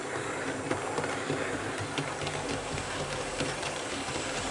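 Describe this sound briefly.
Märklin H0 E41 electric locomotive and coaches running on Märklin K-Track laid on 3 mm cork underlay: motor whir and wheel rumble and clatter on the rails.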